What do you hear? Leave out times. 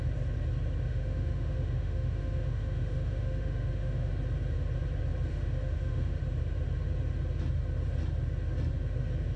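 Stationary edge belt sander running steadily with a low hum, with faint scratching now and then as small wooden tiles are held against the moving belt.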